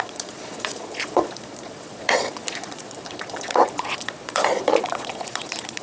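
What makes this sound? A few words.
cookware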